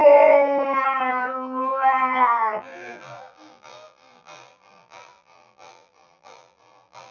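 A man's loud, anguished wail, held for about three seconds, then breaking into a string of short, quieter gasping sobs, about one and a half a second.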